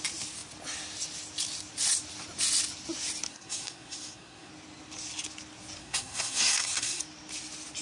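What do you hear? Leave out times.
Spiral-bound notebook pages being handled and turned.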